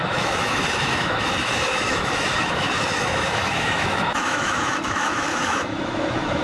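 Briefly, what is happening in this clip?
Wood lathe spinning a vase blank while a hand-held turning chisel cuts into it: a continuous rasping, scraping cut that swells and eases many times as the tool is pressed in and backed off.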